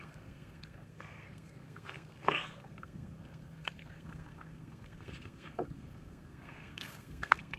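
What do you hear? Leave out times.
Small wooden boat being paddled along a still canal: water splashing and dripping from the paddle, with scattered sharp knocks of the wooden paddle against the boat, over a steady low hum.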